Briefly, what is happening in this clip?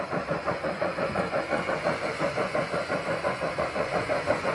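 Sound module of a KM1 gauge 1 model of the DB class 50.40 Franco-Crosti steam locomotive playing steady, rapid, even exhaust chuffs through the model's loudspeaker as it runs.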